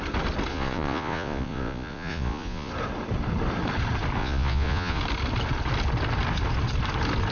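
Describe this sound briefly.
Trek Rail electric mountain bike descending a rough dirt trail: tyres rolling over dirt and rocks, with frequent knocks and clatter from the bike over bumps, under wind rushing on the action-camera microphone.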